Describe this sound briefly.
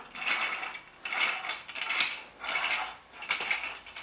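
Pull-along toy rabbit dragged across carpet on its string.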